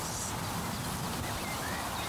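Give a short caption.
Birds chirping in short, rapid calls over a steady low rumble of wind on the microphone.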